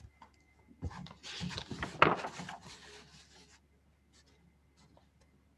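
Brief rustling and scraping close to a microphone, like paper or something being handled, lasting about two and a half seconds from just under a second in, with a few faint clicks before and after.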